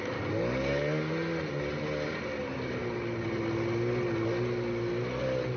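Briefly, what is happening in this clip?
Snowmobile engine running under way, its pitch rising and falling over and over with the throttle, climbing sharply several times as the rider opens it up.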